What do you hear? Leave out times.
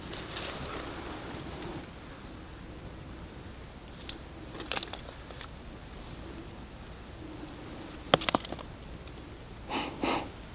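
A gloved hand digging and scraping in damp soil and rustling the weeds on a dirt bank, with a few sharp clicks and knocks.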